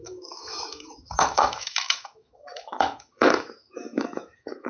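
Bites into a shard of baked clay pot and chewing. There are several sharp, crisp crunches between about one and three and a half seconds in, then softer chewing crunches toward the end.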